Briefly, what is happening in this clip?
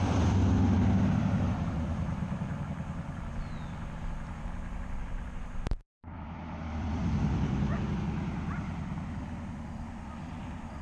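2015 Chevrolet Camaro RS driving past.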